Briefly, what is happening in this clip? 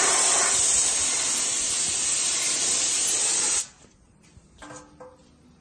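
Gravity-feed compressed-air spray gun spraying paint, its air hiss starting and stopping with each trigger pull.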